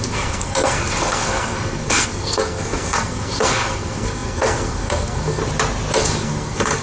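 Wooden spatula stirring thick sauce in a non-stick frying pan, knocking against the pan about ten times at an irregular pace, over a steady low hum.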